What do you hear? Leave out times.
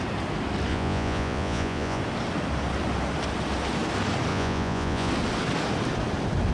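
Shallow sea surf washing in over flat sand and foaming around the feet.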